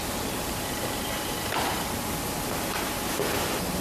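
Low steady hiss of room tone with three faint clicks, the first a little under two seconds in and two more close together near the end.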